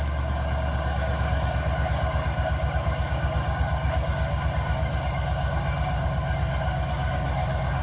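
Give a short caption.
Cold start of a 2003 Chevrolet Silverado breathing through long-tube headers, a Y-pipe with no catalytic converters and a Flowmaster Super 10 muffler.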